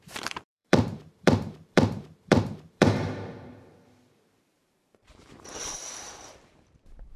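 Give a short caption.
More than a dozen heavy thuds and knocks at uneven intervals.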